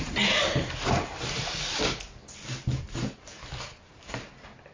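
Scissors cutting through a large corrugated cardboard box, with the cardboard scraping and rustling: several louder cuts and rustles in the first two seconds, then fainter, scattered ones.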